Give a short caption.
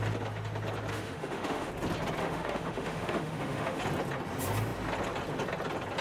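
OT-64 SKOT 8x8 armoured carrier's air-cooled Tatra V8 diesel running under way, heard from inside the cab, over a constant clatter of the hull and running gear.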